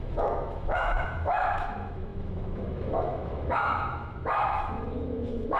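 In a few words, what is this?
dog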